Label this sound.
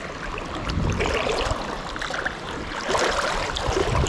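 river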